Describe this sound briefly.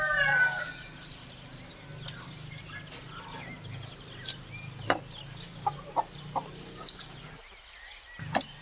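Roosters crowing several times and hens clucking, with scattered sharp clicks and taps throughout.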